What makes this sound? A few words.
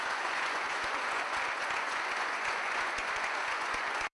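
applause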